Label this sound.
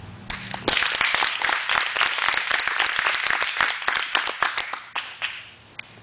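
applause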